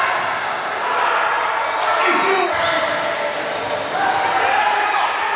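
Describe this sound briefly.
Indoor basketball game in play: the ball bouncing on the court amid players' and spectators' voices echoing in the gym.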